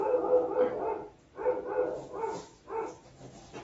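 A woman's soft, high-pitched squeals and giggles of delight, a longer one at the start and then four short ones.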